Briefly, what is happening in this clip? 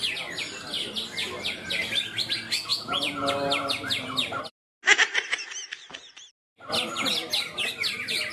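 Many caged greater green leafbirds (cucak ijo) singing at once in a songbird contest: a dense, continuous chatter of rapid, overlapping high chirps and whistles.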